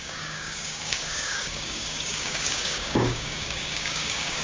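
Ragi pakoda batter deep-frying in hot oil in a kadai: a steady sizzle that grows louder as more batter is dropped in. A short, louder low sound comes about three seconds in.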